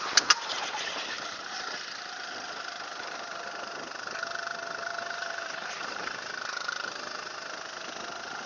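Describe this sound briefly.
Racing kart's engine heard from a camera mounted on the kart, its pitch rising and falling with the throttle through the corners.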